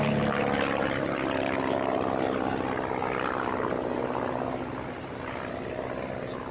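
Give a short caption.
Van's RV-8 aerobatic aircraft's piston engine and propeller at display power.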